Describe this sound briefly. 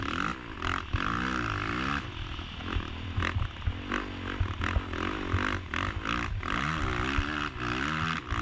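Honda TRX450ER quad's single-cylinder four-stroke engine revving up and dropping back over and over as it is ridden hard round a motocross track, with sharp clattering knocks throughout.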